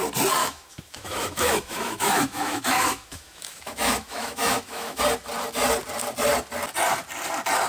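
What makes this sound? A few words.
hand saw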